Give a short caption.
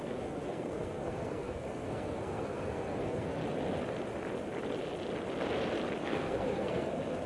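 Steady wind rumble on the microphone and tyre noise from a bicycle rolling along an asphalt path.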